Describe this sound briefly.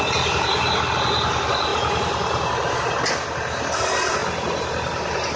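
New Holland tractor's diesel engine running steadily while driving a firewood processor through its PTO, with the machine's steady working noise.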